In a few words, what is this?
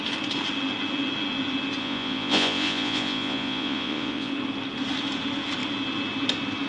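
kitchen hum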